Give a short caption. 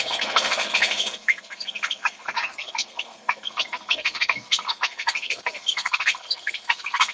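Small gasoline engine of a tea-plantation monorail cart running, heard as a rapid, irregular clatter through thin live-stream phone audio.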